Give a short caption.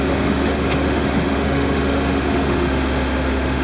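Case 580L Turbo backhoe loader's turbocharged diesel engine running steadily while the backhoe arm works dirt back into a trench. A few sharp clanks sound now and then.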